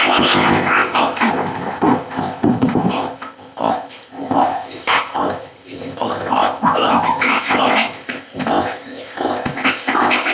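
Breeding pigs grunting over and over during mating, a boar mounted on a sow. There are irregular low grunts throughout and a couple of sharp clicks.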